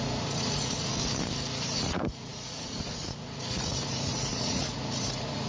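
Electric angle grinder running with its disc grinding against the steel blades of a reel mower, sharpening their cutting edges. The grinding hiss comes and goes over a steady motor hum as the disc touches and leaves the blade, with a brief falling screech about halfway.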